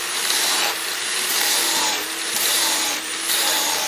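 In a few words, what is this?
angle grinder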